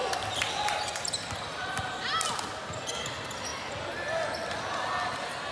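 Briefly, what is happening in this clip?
A basketball bouncing on a hardwood gym floor during play, among the voices of players and spectators, echoing in a large gym.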